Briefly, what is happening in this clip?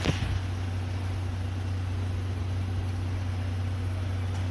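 Steam locomotive C11 325 being turned on a turntable: a steady low hum.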